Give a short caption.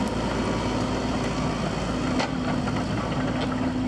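2012 John Deere 120D excavator's diesel engine running, a steady, constant drone.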